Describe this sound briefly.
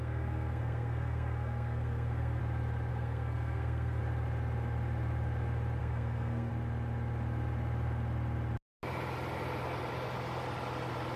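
Cessna 172's engine and propeller droning steadily in flight, heard inside the cockpit.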